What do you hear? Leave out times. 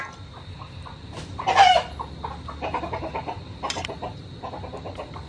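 Chickens calling.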